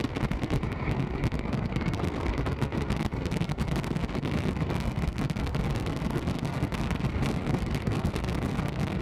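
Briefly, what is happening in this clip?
A dense barrage of aerial fireworks shells bursting, so many at once that the bangs run together into one continuous loud rumble.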